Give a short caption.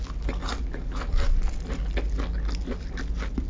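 Close-miked eating.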